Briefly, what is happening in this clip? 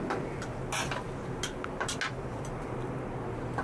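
Wood fire crackling under a cooking pot: irregular sharp pops and snaps over a steady low rush.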